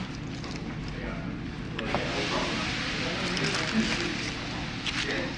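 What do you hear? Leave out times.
Restaurant room tone: a steady low hum with faint, indistinct voices in the background.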